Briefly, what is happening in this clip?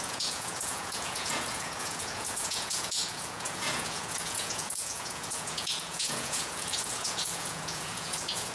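Steady rain: a constant hiss with sharp, irregular taps of single drops striking close by.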